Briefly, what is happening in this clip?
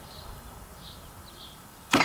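Kitchen-prep handling sounds on a wooden table: a scattering of sharp knocks and taps as raw lamb fat and utensils are handled and set down on wooden boards.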